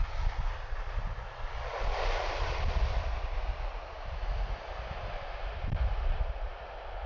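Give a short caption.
Twin-turboprop ATR 72 airliner's engines and propellers running as it comes in to land and rolls along the runway.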